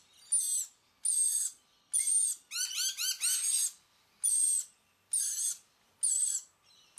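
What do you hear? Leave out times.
Rainbow lorikeets calling.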